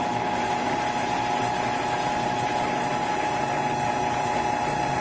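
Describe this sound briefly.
Metal lathe running steadily as it turns a piece of steel railroad rail in its chuck: a continuous mechanical gear noise with a steady whine through it.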